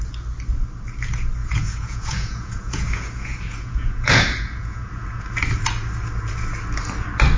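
Foam dispensing gun on a Great Stuff Pro can, worked at screw holes in drywall to fill them with expanding foam: faint scattered clicks and taps, with a sharper click about four seconds in and another near the end.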